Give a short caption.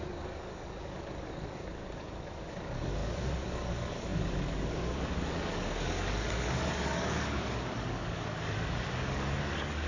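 The tail of a passenger train rumbles past.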